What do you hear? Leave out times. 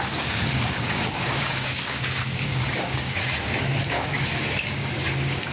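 Heavy rain falling steadily and splashing on a rooftop terrace, over a low steady hum.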